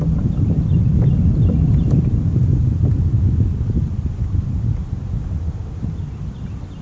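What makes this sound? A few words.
wind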